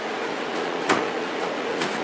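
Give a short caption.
A few sharp clicks and knocks.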